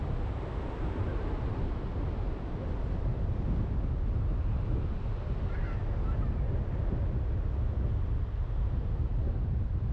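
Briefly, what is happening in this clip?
Surf washing onto the beach, steady and loud, with wind buffeting the microphone in a low rumble.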